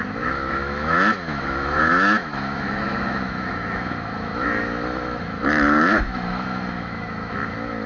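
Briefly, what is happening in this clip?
Dirt bike engine running while riding, its pitch rising and falling again and again as the throttle opens and closes, heard close from the bike's handlebar mount. About six short, very loud bursts of noise break in along the way.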